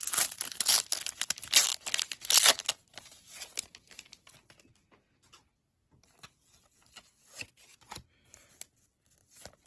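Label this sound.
booster pack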